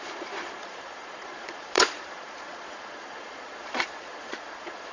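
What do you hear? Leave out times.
Knife cutting the legs off a skinned snowshoe hare against a wooden board: a few sharp cracks of blade and bone on wood.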